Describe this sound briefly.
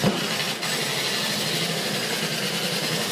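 Cordless drill running a 2-inch hole saw through the galvanized sheet metal of a furnace duct: a loud, steady cutting sound of the teeth biting into the metal.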